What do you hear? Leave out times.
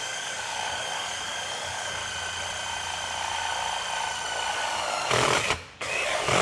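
Cordless DeWalt XR impact driver at its top speed, driving a 3/8-inch Spyder Mach Blue Stinger bit through plate steel more than a quarter inch thick.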